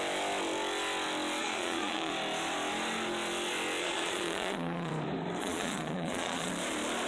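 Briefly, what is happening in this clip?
Car engine revving hard during a tyre-smoking burnout, its pitch rising and falling as the throttle is worked, over a dense rushing noise.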